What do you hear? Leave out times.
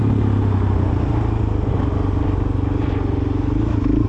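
Dual-sport motorcycle's engine running steadily while riding on the road, with wind and road rush over it.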